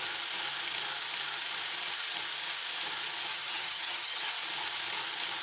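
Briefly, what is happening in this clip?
Small electric angle grinder with an abrasive disc grinding on a knife at the metal collar of its wooden handle.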